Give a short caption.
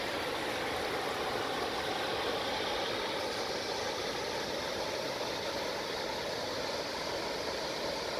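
Water spilling over a low-head river dam: a steady rush of falling water with no let-up.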